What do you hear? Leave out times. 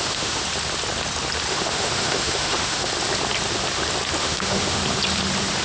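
Batter-coated chicken wings deep-frying in a wok of hot oil: a dense sizzle with many scattered crackles and pops.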